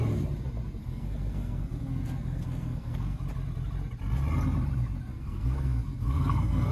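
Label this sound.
SUV engine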